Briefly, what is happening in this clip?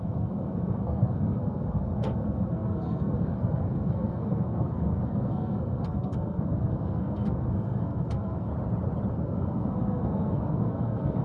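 Steady road and tyre noise inside the cab of a battery-electric IVECO truck driving at highway speed, with no engine note, and a few faint clicks scattered through it.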